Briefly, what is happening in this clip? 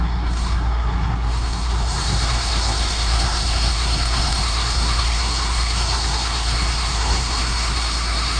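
Tractor diesel engine running steadily, driving a PTO-powered chainsaw-bar firewood cutter.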